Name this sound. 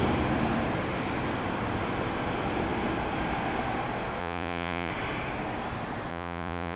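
jet airliner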